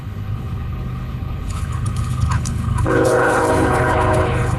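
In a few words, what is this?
train horn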